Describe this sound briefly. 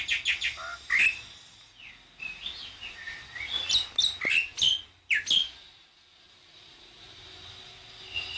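Black-winged myna (jalak putih) singing loudly.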